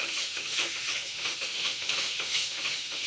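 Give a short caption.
Tomato and spice paste sizzling as it fries in a metal kadai, stirred and scraped with a metal spatula: a steady hiss with frequent clicks and short metallic rings of the spatula on the pan.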